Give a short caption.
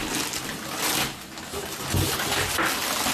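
Unpacking a Hamilton Beach food processor: a cardboard box handled and its tape slit with a knife, and plastic-wrapped bowl and parts rustling as they are lifted out and set down on a table. Irregular sharp knocks and clatters throughout.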